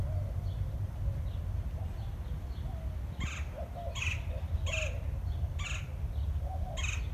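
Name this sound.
bird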